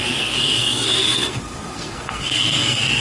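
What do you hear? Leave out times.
The L-shaped cutter of a Stanley 71 router plane being honed on a combination waterstone.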